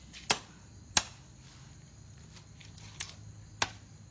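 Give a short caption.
A machete (parang) chopping into meat and bone, about eight sharp hacks in irregular groups of two or three.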